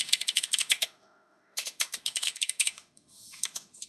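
Typing on a computer keyboard: two quick runs of keystrokes, the first ending about a second in and the second from just under two seconds to about three seconds, with a short pause between.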